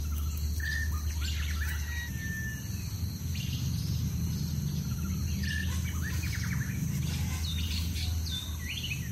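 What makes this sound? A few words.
birds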